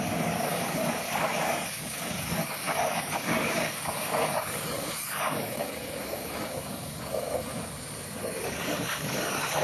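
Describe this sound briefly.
Pressure washer running steadily, its high-pressure water jet hissing against a pickup truck's wheels and bodywork, the hiss swelling and fading as the wand moves.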